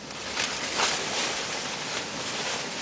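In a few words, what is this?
leaves rustling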